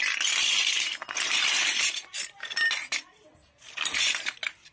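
Clinking and rustling of small toy pieces being handled, in several bursts over about five seconds, then stopping.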